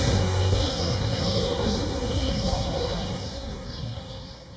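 Steady background noise of an indoor animal house, with a faint steady hum and a few faint bird chirps, fading out near the end.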